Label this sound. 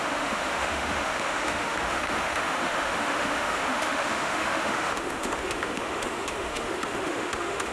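river, campfire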